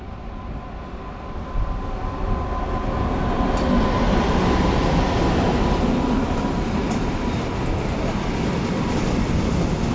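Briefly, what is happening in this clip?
Freight train passing, hauled by an ÖBB electric locomotive.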